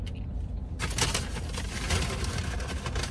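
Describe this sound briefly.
Food packaging crinkling and rustling as it is handled, with a few small clicks.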